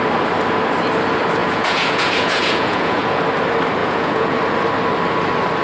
project: social ambiences/ listen to the people - in & outdoor nearfield recordings
hier - bahnhof ambiencen